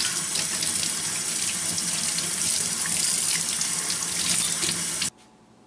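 Tap water running from a faucet into a utility sink as northern pike fillets are rinsed by hand under the stream. It stops abruptly about five seconds in, leaving only a faint hiss.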